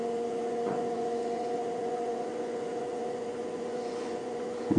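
Electric pottery wheel's motor running steadily at about medium speed: a constant hum with a clear higher tone above it.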